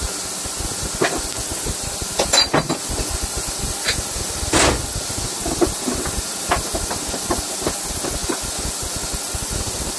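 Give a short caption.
Several short bursts of compressed-air hiss.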